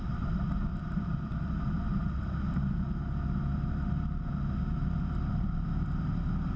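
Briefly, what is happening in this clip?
Honda VFR1200X Crosstourer's V4 engine running steadily under way, heard from the rider's seat together with wind and road noise.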